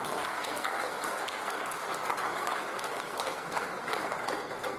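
Audience applauding: a dense, steady patter of many hand claps that starts abruptly and dies away near the end.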